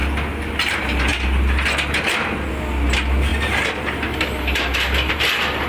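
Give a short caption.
Caterpillar wheeled excavator's diesel engine running under load, with the bucket scraping and clattering through dirt and stones.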